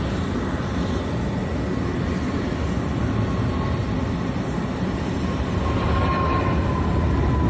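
Boeing 747-400's four Rolls-Royce RB211 jet engines at taxi power as the airliner rolls past: a steady low rumble that grows louder from about five and a half seconds in, with a faint whine falling slightly in pitch.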